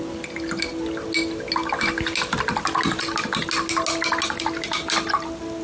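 Paintbrush being cleaned: a rapid run of small clicks and taps, about half a second in and lasting some three seconds, as the brush is rinsed in a water jar and wiped on a rag.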